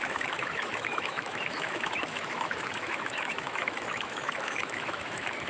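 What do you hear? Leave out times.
Mountain stream flowing, a steady splashing rush of water.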